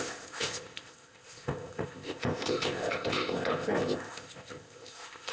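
Irregular knocks, clanks and scrapes of a popup camper's spring-tube and cable lift mechanism being tugged at from underneath the frame, with a cluster of sharp knocks in the middle.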